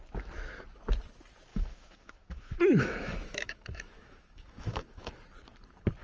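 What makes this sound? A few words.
breathing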